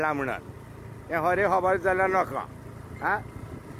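Talking in short stretches over the steady low hum of a vehicle engine running.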